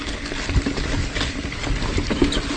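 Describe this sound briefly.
Mountain bike rolling along a dirt singletrack: continuous tyre and drivetrain noise, with irregular thumps and rattles as the bike goes over bumps, and leaves and grass brushing against the bike and rider.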